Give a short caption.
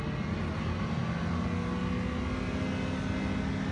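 Engines of a Lamborghini Huracán and a Mitsubishi Lancer Evolution IX in a rolling-start race. The engines hold a steady cruise.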